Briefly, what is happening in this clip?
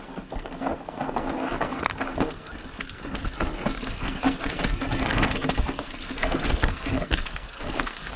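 Trek Slash 8 full-suspension mountain bike descending fast over loose rock and gravel: tyres crunching, with the bike rattling and knocking over the rocks.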